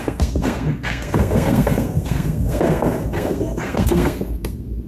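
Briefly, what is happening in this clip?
Irregular knocks, clicks and clunks of hand tools and a compression-tester hose being handled in a car engine bay, over a steady low hum.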